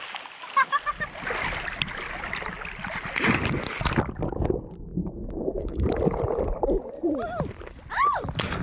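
Splashing sea water as swimmers plunge and thrash in the water. About three and a half seconds in, the sound turns muffled and bubbling as the camera goes under the surface, then opens up again to splashing and sloshing near the end as it comes back up.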